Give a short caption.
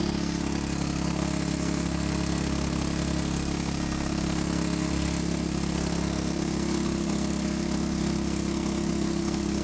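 Portable generator's engine, fitted with the Thunderstorm generator device, running steadily under load from a fan heater and a UV bulb.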